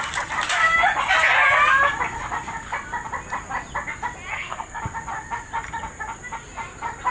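A rooster crowing about half a second in, the loudest sound, followed by fainter, short repeated calls from chickens.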